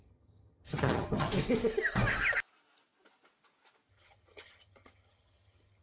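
A cat's loud, harsh cry lasting under two seconds that cuts off suddenly, followed by a few faint light clicks.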